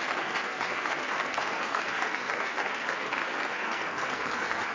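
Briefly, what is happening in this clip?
Audience applauding: a few first claps.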